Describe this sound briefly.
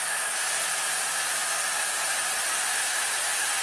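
Steady loud hiss of air-assist air blowing through the nozzle of a Neje 40 W dual-diode laser module as it cuts plywood.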